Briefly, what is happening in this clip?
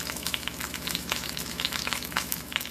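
Beef steak searing in hot bacon drippings in a cast iron skillet: a steady sizzle with a dense crackle of fat spitting.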